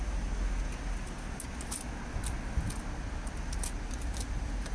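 A Ford Focus Mk2 windscreen's rubber moulding being peeled away from the edge of the cracked glass, giving scattered small sharp clicks and ticks over a steady low rumble.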